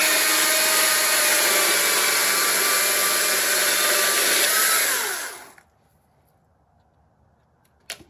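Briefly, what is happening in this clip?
Battery-powered Stihl chainsaw running at full speed as it rips lengthwise along a log.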